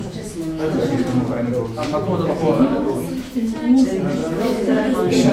berlin, urban hospital - waiting room
urban hospital, emergency unit, waiting room
Berlin, Germany, January 2010